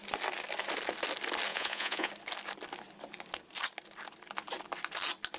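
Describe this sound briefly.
Plastic snack bags and a plastic pouch crinkling and rustling as they are handled and packed, with many small clicks and taps.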